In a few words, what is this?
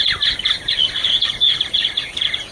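purple martin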